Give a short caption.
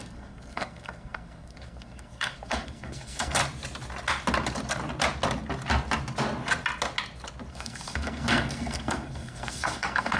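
Irregular plastic clicks and knocks as a replacement Whirlpool top-load washer control board in its plastic housing is pressed and snapped into its locking tabs on the metal console.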